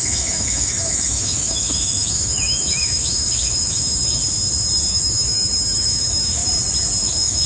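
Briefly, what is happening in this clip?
Steady high-pitched insect chorus.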